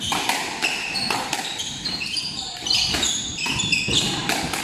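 Squash rally: repeated sharp knocks of the ball off racket strings, walls and floor, with short high squeaks of court shoes on the wooden floor.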